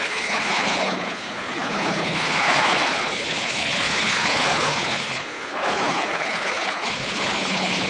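Freeway traffic at speed: a steady rush of car noise that swells and fades every second or two as vehicles pass.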